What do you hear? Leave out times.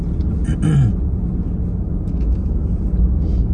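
Steady low rumble of engine and tyre noise heard from inside a vehicle driving slowly on an asphalt road.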